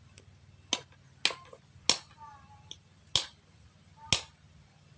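Five sharp cracks, unevenly spaced, from a kitchen knife cutting through the joints and bones of a plucked chicken.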